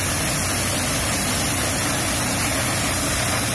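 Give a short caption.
Lift-model maize thresher running steadily while threshing, a constant mechanical noise without let-up.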